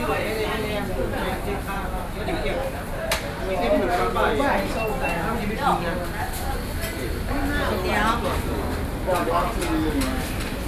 景美街, Wenshan District - Traditional markets